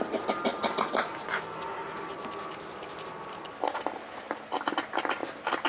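Scissors snipping through fabric to trim excess seam allowance. A few faint snips come in the first second or so, then a pause, then a run of quick snips over the last two and a half seconds.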